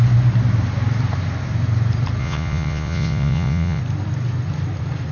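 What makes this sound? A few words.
cat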